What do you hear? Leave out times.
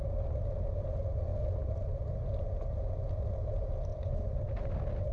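Bicycle riding along a tarmac lane, heard on a bike-mounted camera: steady, loud wind rumble over the microphone with tyre noise on the road surface, and a few faint ticks.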